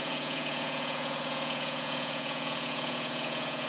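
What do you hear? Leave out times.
Detroit Diesel 8V-53 two-stroke V8 diesel running just after start-up, its speed shifting as the fuel rack is adjusted.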